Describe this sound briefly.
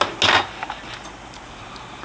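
Fly-tying tools being handled and set down.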